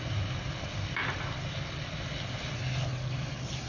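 Chicken pieces and ground spices frying gently in ghee in a nonstick wok: a low, steady sizzle, with one sharp click about a second in.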